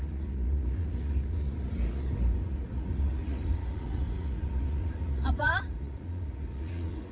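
Steady low rumble of a car's engine and tyres, heard from inside the cabin while driving along the road.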